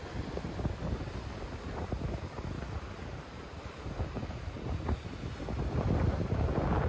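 Sea surf breaking and washing over rocks, with wind buffeting the microphone. It grows louder about five and a half seconds in.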